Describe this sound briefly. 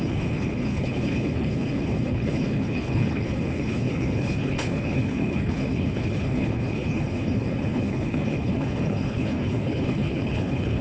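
Steady roar of a Boeing 787 Dreamliner in flight, heard inside the cabin at a window seat.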